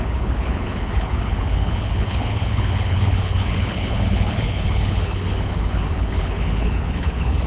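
Steady street traffic rumble, with a car driving past on the road below.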